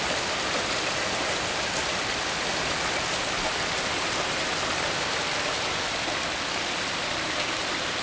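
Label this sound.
rain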